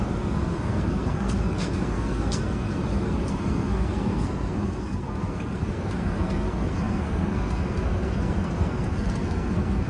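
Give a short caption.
Steady cabin noise of an Airbus A380-800 in cruise: an even roar of airflow and engines, heaviest in the low rumble. A few light clicks and taps sound now and then.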